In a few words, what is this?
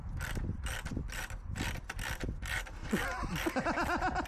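ratchet wrench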